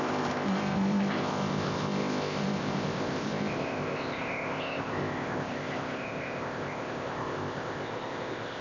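Steady road-traffic noise with a low engine hum that is strongest in the first few seconds and then fades.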